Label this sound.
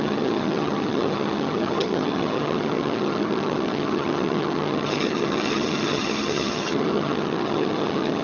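metal lathe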